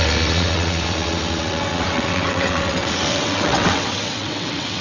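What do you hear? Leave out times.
SANY SY215C hydraulic excavator's diesel engine running with a steady drone while its bucket digs.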